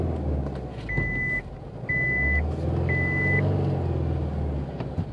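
Isuzu D-Max's 3.0-litre diesel engine running at low revs, the revs rising and falling as the four-wheel-drive pickup works through slippery mud. The truck's warning chime beeps three times, about a second apart.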